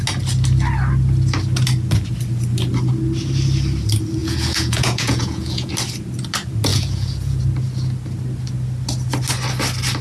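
Light clicks and taps of fingers and fingernails on paper as a planner sticker is peeled and pressed down onto the page, scattered irregularly over a steady low hum.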